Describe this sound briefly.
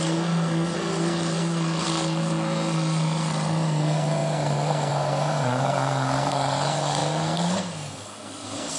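Diesel pickup truck engine held at high revs under full load while pulling a weight-transfer sled on a truck-pull track.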